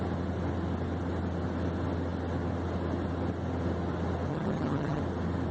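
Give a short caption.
Steady drone of a Cessna 208B Grand Caravan's turboprop engine and propeller heard inside the cabin in flight, a strong low hum under an even rushing noise.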